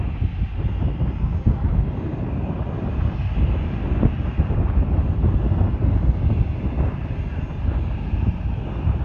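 Jet engines of an AirAsia Airbus A320-family airliner at takeoff power during its takeoff roll, a steady low rumble heard from beside the runway.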